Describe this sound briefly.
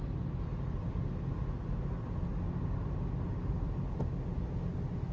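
Steady low rumble of tyre, road and engine noise inside a car cruising on a wet motorway.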